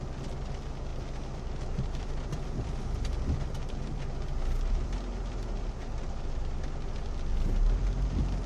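Rain falling on a car's roof and windshield, heard from inside the cabin: a steady hiss with many small drop ticks over a low, steady hum.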